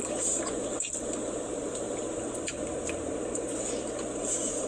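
Someone eating ice cream: a few sharp small clicks and soft wet mouth sounds over a steady background hum.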